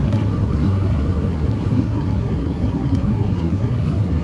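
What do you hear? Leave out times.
Cabin noise of a Boeing 737 MAX 9 landing: a steady rush of air and engines.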